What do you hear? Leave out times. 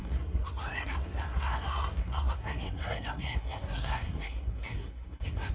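Steady low rumble of a moving narrow-gauge passenger train heard from on board.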